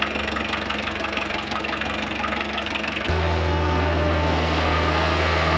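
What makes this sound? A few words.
machine engine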